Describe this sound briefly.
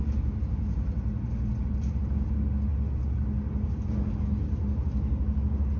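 V/Line VLocity diesel railcar heard from inside the carriage while running: a steady low diesel engine drone over wheel-on-rail rumble.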